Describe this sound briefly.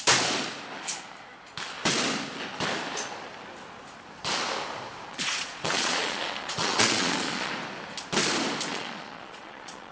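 Rifle shots at an outdoor shooting range, each sharp crack trailing off in a short echo.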